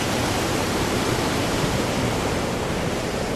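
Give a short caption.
Ocean storm.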